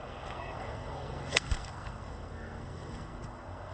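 Golf iron striking a ball on a full swing: one sharp crack of clubface on ball about one and a half seconds in, with a low thump right after it.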